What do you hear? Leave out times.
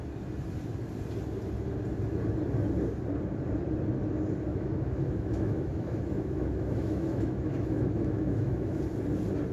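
Siemens Nexas electric train running along the line, heard from inside the carriage: a steady rumble of wheels on rails with a hum underneath and a few faint clicks.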